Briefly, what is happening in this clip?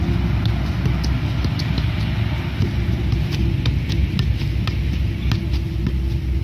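Football being juggled.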